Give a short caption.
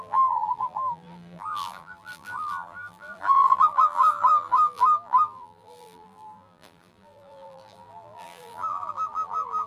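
Zebra dove (perkutut) singing.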